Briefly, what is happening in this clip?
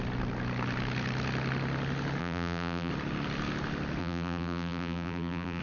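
Voodoo's modified P-51 Mustang Rolls-Royce Merlin V-12 running on the ground with the propeller turning.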